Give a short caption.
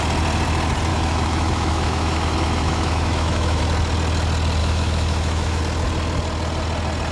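Paccar PX-9 8.9-litre six-cylinder diesel idling steadily after warming up, a deep, even hum.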